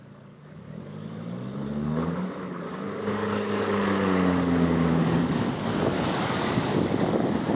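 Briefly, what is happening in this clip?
A Nissan Patrol GR 4x4's engine working through a river ford.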